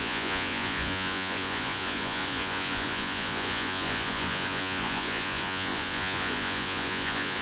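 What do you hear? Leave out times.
Shallow stream water flowing steadily over a smooth, sloping rock slab.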